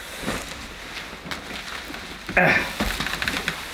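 Bubble wrap and plastic packaging rustling and crackling as a wrapped upright vacuum cleaner is pulled up out of a cardboard box, with a louder burst about two and a half seconds in and rapid fine crackles near the end.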